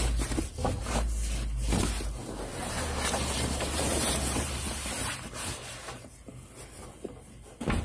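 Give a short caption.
Rustling and light clattering of gear being handled.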